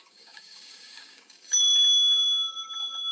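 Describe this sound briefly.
Warmink Wuba Dutch wall clock ticking faintly, its pendulum swinging. As its minute hand is turned by hand, the striking train sets off.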